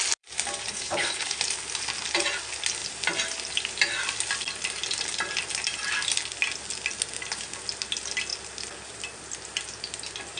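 Batter-coated prawns deep-frying in hot oil, sizzling and crackling. Clicks and scrapes come from a wire mesh skimmer as the fried prawns are lifted out. The sound cuts out for a moment just under half a second in, then slowly grows quieter.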